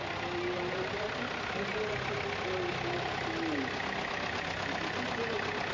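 Nuffield tractor engine running steadily at a slow idle-like pace.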